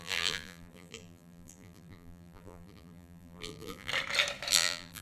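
A person drinking a glass of iced soda: gulping and liquid sounds, with a short stretch near the start and a louder run of gulps about four seconds in.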